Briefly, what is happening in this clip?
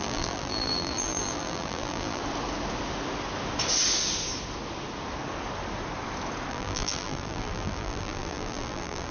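Road traffic: vehicles passing steadily.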